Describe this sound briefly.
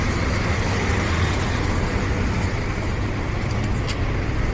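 Scattered light metallic clinks of tools and engine parts being handled during scooter engine assembly, over a steady low rumble.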